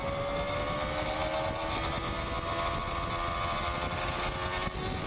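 Sport motorcycle engine running steadily, its pitch climbing slowly, over a rushing noise.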